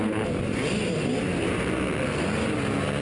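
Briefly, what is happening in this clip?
KTM 250SX two-stroke motocross engine revving hard and dropping back again and again as the throttle is worked, heard from the rider's helmet.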